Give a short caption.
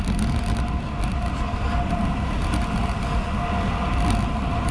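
Wind rushing over a GoPro HERO 7's microphone and tyre noise of a road bike on Roval Rapide CLX 50 carbon wheels rolling on asphalt at about 37 km/h. A steady whine runs under it, with scattered light clicks and rattles from the bike.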